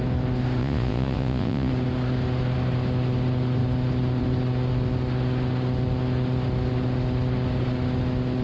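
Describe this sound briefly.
Cessna 180's six-cylinder piston engine and propeller droning steadily in flight, at a constant pitch, mixed with a steady rush of airflow on a camera mounted on the wing.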